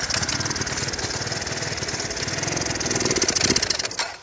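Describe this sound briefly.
Honda 250 scooter engine, running on dish soap in place of engine oil and with soap drawn into its intake, starting and running roughly.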